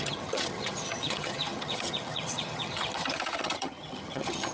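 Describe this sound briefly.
Radiator being lifted out of a pickup's engine bay, knocking and scraping against the surrounding parts as it comes free. There are scattered clicks and knocks.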